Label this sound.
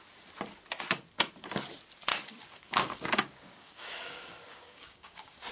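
handling clatter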